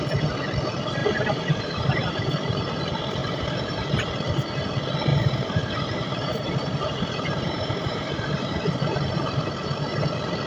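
A running machine's steady hum, with several faint constant whining tones and light rattles over it.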